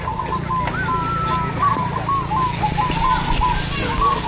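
Many caged zebra doves (perkutut) cooing at once: a dense chorus of short, repeated, overlapping coos all near the same pitch.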